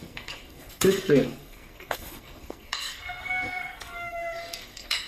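Metal spoons and forks clinking and scraping against ceramic plates and bowls during a meal, in scattered sharp clicks. In the second half, a drawn-out wavering tone sounds for about two seconds, fading near the end.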